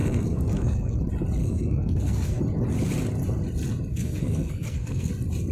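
Shallow Black Sea water rushing and churning in a strong current, heard as a loud, steady low rumble with faint splashing on top.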